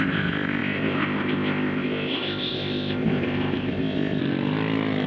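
Motorcycles riding past one after another, their engines running loudly and rising and falling in pitch as they rev and go by.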